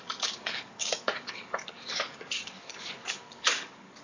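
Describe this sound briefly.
Scissors snipping through a sheet of paper: a quiet, uneven run of many short crisp cuts with some paper rustle.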